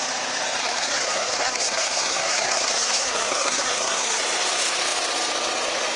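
A freight train passing, led by two EMD diesel locomotives, a GP38-2 and a GP39-2, with their engines running as they go by, then freight cars rolling past on the rails. The sound is loud and steady.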